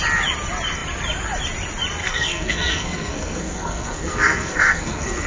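Mixed evening birdsong: many small chirps throughout, with two short calls about four seconds in; an Asian koel is among the birds calling.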